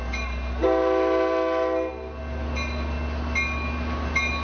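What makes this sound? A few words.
train horn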